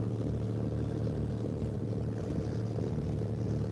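Fishing boat's engine running steadily, a low even hum.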